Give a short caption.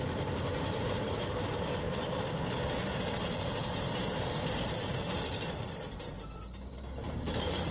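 2003 Caterpillar D6R crawler dozer driving and turning on its steel tracks: the diesel engine runs under load with the metallic clatter of the track chains.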